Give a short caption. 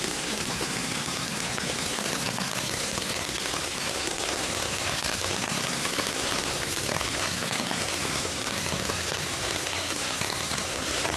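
Steady hiss and static from an old videotape transfer, with a low electrical hum and scattered faint clicks.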